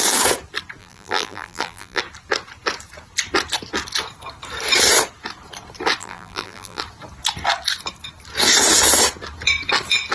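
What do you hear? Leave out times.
Chewing and crunching of spicy enoki mushrooms, with many short wet mouth clicks.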